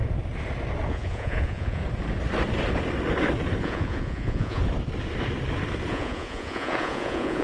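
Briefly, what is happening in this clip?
Wind buffeting a GoPro action camera's microphone during a snowboard descent, a steady low rumble, over the hiss and scrape of the snowboard sliding and carving on packed snow, with louder scraping surges in the turns.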